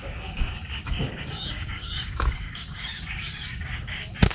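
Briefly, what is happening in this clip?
Small birds chirping rapidly and repeatedly.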